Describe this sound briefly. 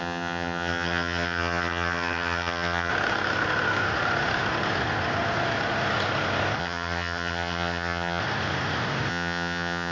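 Scattered sharp knocks and scrapes as dirt and rotten wood are pulled away by hand from a half-buried wooden railway sleeper.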